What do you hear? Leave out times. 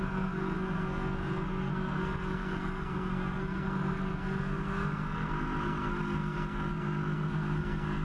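Superclass ski race boat's engine running at high revs at racing speed, heard from the open cockpit. It is a loud, steady drone with a few brief dips and wobbles in pitch.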